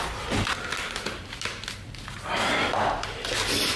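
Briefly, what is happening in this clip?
An old dagger being forced out of its stiff, tape-wrapped cloth scabbard: two stretches of crinkling and scraping.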